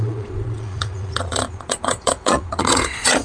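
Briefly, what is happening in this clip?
Small metal angle brackets and a steel ruler handled on a plywood bench: a string of sharp clicks and knocks as metal is picked up and set down on the wood, with a few short scraping strokes while the brackets are measured and marked.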